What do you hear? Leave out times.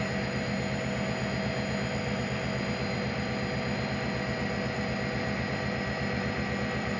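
EMD GT36HCW diesel locomotive idling with a steady engine hum and several held tones.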